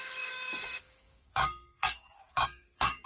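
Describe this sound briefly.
Pen-style rotary tool with a small grinding stone grinding down the rivets of a strap on a round sheet-metal plate, in four whining bursts.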